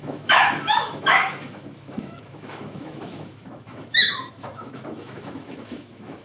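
Puppies playing and yipping: three quick high-pitched barks close together about half a second in, then a single sharp yelp about four seconds in.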